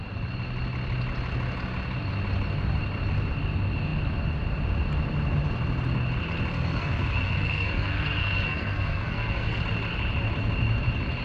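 Boeing C-17 Globemaster III's four Pratt & Whitney F117 turbofan engines running as it flies past, a steady low rumble with a thin high whine that grows a little louder about two-thirds of the way through.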